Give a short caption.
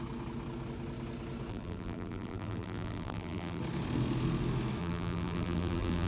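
Heard from inside the cabin of a MAZ 203 city bus, its Mercedes-Benz OM 926 LA six-cylinder diesel runs at low speed.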